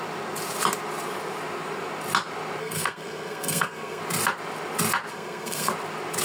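Chef's knife chopping a peeled onion on a wooden cutting board: eight sharp knocks of the blade striking the board, starting about half a second in and coming roughly one every three-quarters of a second.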